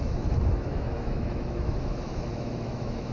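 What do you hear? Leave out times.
Steady rush of water pouring over a low river dam, with wind buffeting the microphone and a faint steady hum underneath.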